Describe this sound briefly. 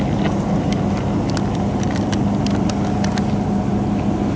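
Steady low engine drone with a constant hum, with a few faint clicks scattered through it.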